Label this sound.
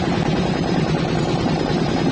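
engine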